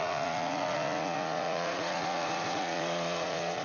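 Tractor-tire mud truck's engine running at high revs as the truck churns through the mud pit, its pitch held nearly level, then dipping sharply near the end.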